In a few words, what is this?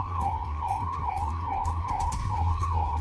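siren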